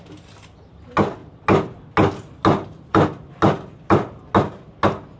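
Meat cleaver chopping tough strips of food on a round wooden chopping block: about ten sharp, even chops, two a second, starting about a second in.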